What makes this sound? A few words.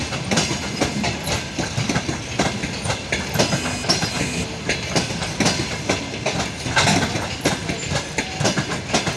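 train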